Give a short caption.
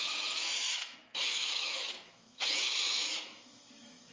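Cordless drill boring into a walnut carving in three short runs.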